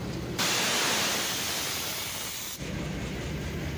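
Diesel locomotive idling with a steady low rumble. About half a second in, a loud hiss of compressed air blows off from the locomotive's air system for about two seconds and cuts off suddenly.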